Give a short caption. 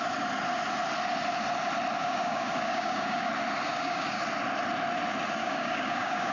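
JetCat PHT3-XL model turbine of a large-scale RC Bell 430 helicopter running with a steady whine in a low hover, over the rotor's noise.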